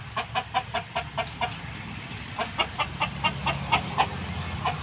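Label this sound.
chicken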